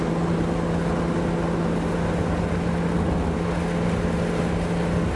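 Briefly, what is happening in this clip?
BMW E36 M3's straight-six engine and road noise inside the cabin while driving.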